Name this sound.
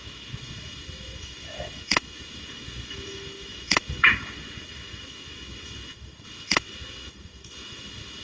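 computer mouse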